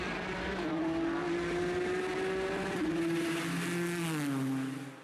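Ford GT LM GTE race car's twin-turbo 3.5-litre EcoBoost V6 at full throttle, its pitch climbing, with a sudden drop about three seconds in at a gear change. It then climbs again and falls in pitch as the car passes close by, and the sound fades quickly near the end.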